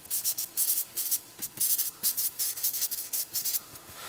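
Marker pen writing on a flip-chart pad: a quick run of short, scratchy strokes, faint.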